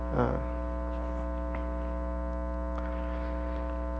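Steady electrical mains hum, a low buzz with many evenly spaced overtones that hold unchanged.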